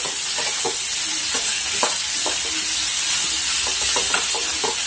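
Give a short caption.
Chopped, freshly washed green beans sizzling in hot oil in a kadai, with a metal spoon scraping and clicking against the pan as they are stirred.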